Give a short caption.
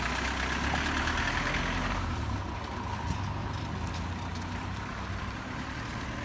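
Town street traffic.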